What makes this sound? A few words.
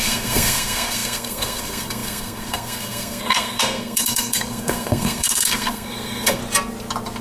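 ratchet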